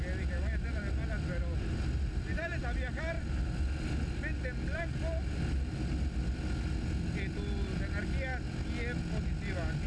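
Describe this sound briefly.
Motorcycle ridden at highway speed: a steady, loud rumble of engine and wind noise on the mounted microphone, with a voice-like sound coming and going over it.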